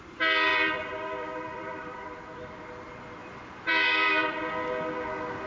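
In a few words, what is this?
train horn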